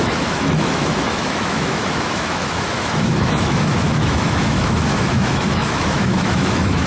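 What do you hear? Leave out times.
Rain falling steadily on brick paving, a constant hiss. Three spells of low rumbling rise over it.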